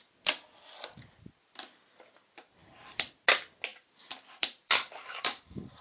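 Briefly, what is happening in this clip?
Fingerboard deck and wheels clacking on a wooden tabletop as it is flicked, popped and landed: an irregular run of sharp clacks, some louder than others.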